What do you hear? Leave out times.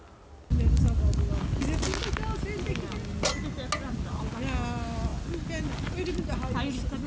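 Wood campfire burning.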